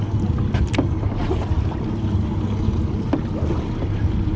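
Ambience aboard a boat at sea: wind on the microphone and water against the hull over a low steady rumble, with a couple of faint clicks.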